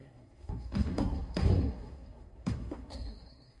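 Basketball game in a large gym: the ball bouncing and several sharp thuds on the wooden court, echoing in the hall, with players' voices mixed in.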